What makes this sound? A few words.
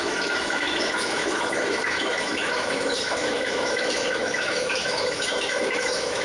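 water dispenser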